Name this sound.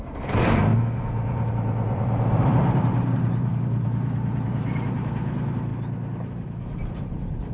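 armoured vehicle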